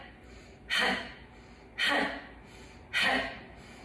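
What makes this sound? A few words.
breathing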